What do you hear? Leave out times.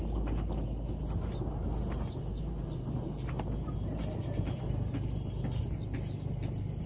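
Walking outdoors: a low wind rumble on the microphone, a steady high insect buzz, and scattered faint steps on dirt and grass.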